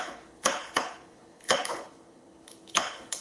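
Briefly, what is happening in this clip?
Chef's knife chopping okra on a wooden cutting board.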